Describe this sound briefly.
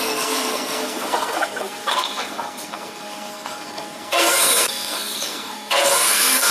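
An electric motor, like a power tool's, run in three short bursts. A sharp knock comes just before the last burst, which winds down with a falling whine.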